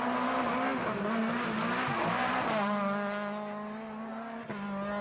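Rally car engine at full throttle through a tight bend, its pitch rising and falling with the throttle and mixed with tyre squeal. From about three seconds in it holds a steady high note as the car accelerates away.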